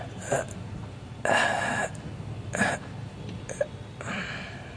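A man's sleepy groans and breathy sighs as he is roused from sleep and stretches in bed: several short bursts, the loudest about one and a half seconds in, and a longer sigh near the end.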